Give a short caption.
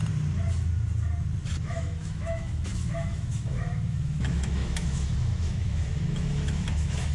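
Scattered clicks and clinks of metal engine parts being handled as a Yamaha Exciter 150's clutch-side crankcase cover is fitted.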